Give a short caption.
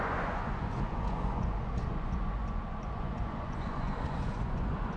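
Road noise and wind on the microphone from a moving car.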